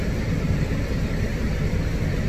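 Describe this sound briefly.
A steady low motor hum.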